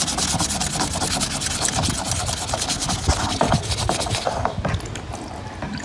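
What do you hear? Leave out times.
Light sharp clicks of metal tweezers picking at a small motor's parts.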